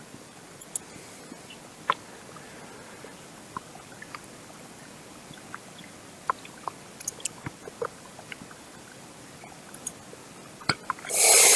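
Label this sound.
hiss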